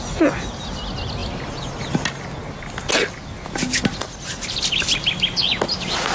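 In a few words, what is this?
birds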